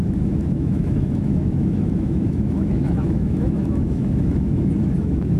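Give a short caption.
Steady low cabin roar of a Boeing 767-300ER airliner descending on approach with its flaps extended.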